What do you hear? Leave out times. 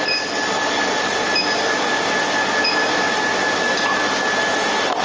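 Electric heat-treating equipment running with a steady hiss and a constant high-pitched whine, with a few faint ticks and knocks.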